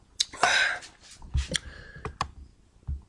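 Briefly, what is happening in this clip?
Scattered sharp clicks of a computer mouse at a desk.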